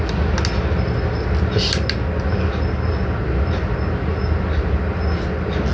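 A steady low rumble of background noise, with a few light plastic clicks as a Mini 4WD body shell and its small parts are handled and fitted. There is one click about half a second in and a pair about two seconds in.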